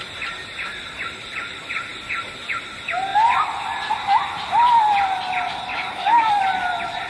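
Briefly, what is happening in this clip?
Wild birds calling in three bouts, each a run of loud whistled notes that sweep up and slide back down. Under them runs a steady high insect drone and a fast, even ticking of chirps.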